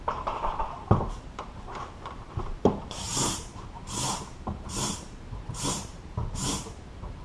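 Fluid evacuation device sucking coolant out of a GM 3800 V6 engine through a thin tube. A few faint clicks and knocks, then from about two and a half seconds in six short hissing sucks, evenly spaced about three-quarters of a second apart.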